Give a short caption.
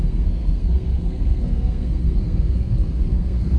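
Airbus A320 cabin noise while taxiing: a steady low rumble from the idling jet engines and rolling wheels, with a faint steady hum underneath.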